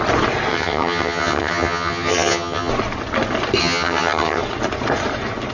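Wooden spoon stirring a thick, chunky tomato sauce in an enamelled Dutch oven: soft scattered taps and squelches of the spoon through the sauce, with one louder scrape about two and a half seconds in.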